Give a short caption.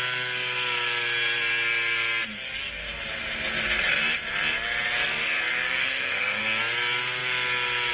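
Polaris XCR racing snowmobile's two-stroke triple engine running hard at high revs.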